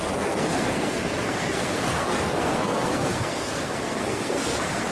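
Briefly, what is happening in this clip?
Ocean surf on a beach: waves breaking and washing in.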